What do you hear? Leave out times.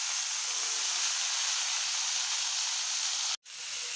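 Oil sizzling in a small kadhai on a gas stove as bathua greens are fried, with a couple of clicks of the spoon against the pan.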